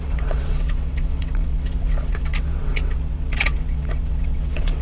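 Light clicks and taps of an electric motor and plastic chassis parts being handled as the motor is fitted against an RC car's gearbox, with one sharper click a little past halfway, over a steady low hum.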